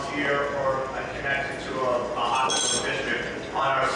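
A glass clinks once with a short, bright ring about two and a half seconds in, over people talking.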